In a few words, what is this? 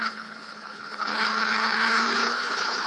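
car engine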